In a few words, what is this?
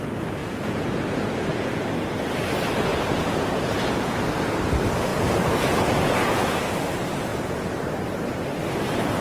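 hair dryer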